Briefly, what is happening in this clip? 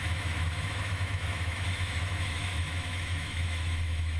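A Mini being driven at speed through a run of curves, its engine and road noise picked up by a bonnet-mounted camera, under a heavy, steady low rumble.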